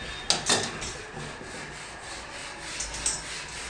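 Hand-operated supply valve inside the plastic frame of a concealed wall-mounted flush tank being turned open: two quick sharp clicks about half a second in, then faint handling rubs and ticks.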